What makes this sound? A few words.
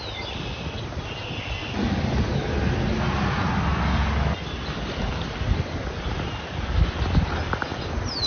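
birds and insect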